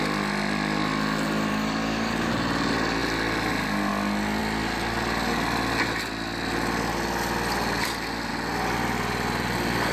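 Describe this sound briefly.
Victa 160cc two-stroke lawnmower engine running under load as it cuts grass.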